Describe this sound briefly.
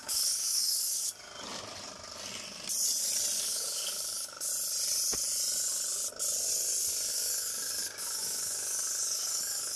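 Airless paint spray gun hissing steadily as it sprays paint.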